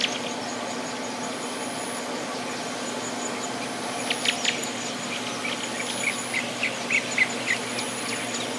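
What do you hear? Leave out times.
Garden ambience.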